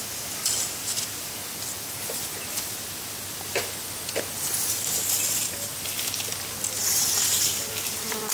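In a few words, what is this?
insect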